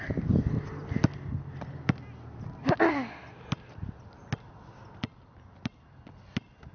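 Basketball bouncing on an outdoor asphalt court: a string of sharp single bounces, roughly one every second. A brief falling shout comes about two and a half seconds in, and low voices come near the end.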